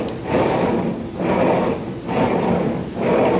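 Steel outfeed support roller being rolled back and forth over plastic laminate, pressing it down onto the plywood to bond the contact cement. The noise swells and fades with each pass, about one stroke a second.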